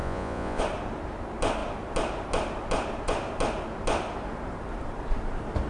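Stylus tapping on the glass of an interactive display as words are written: a run of about ten sharp clicks over some three seconds.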